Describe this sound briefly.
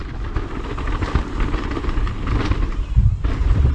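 Propain Tyee mountain bike riding fast down a dirt trail: tyres rolling over dirt and dry leaves and the bike rattling over bumps, in a continuous rushing noise that swells and dips, with wind buffeting the camera microphone.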